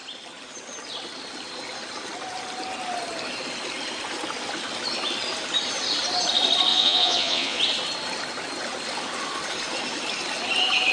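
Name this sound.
waterfall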